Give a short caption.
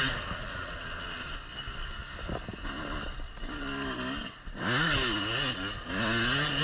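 Yamaha motocross bike's engine, heard on board, revving up and falling back again and again as the rider works the throttle around a dirt track.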